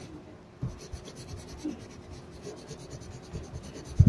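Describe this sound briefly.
Coloured pencil shading on paper.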